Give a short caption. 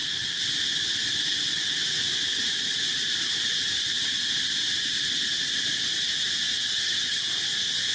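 Steady insect chorus, a continuous high-pitched buzz that does not let up.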